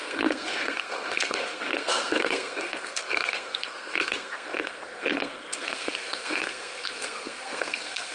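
Chewing crunchy fried pork: irregular sharp crunches and bites, one or two a second.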